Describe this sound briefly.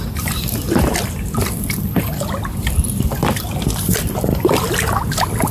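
Kayak paddle strokes on an inflatable kayak: irregular splashes and sloshing as the blades dip, water trickling off them, and occasional light knocks against the hull, over a steady low rumble.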